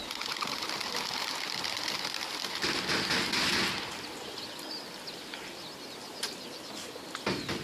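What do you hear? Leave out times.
Racing pigeons' wings clattering in a flurry as birds take off from the crates of a transport truck, with several sharp knocks and faint chirping of wild birds.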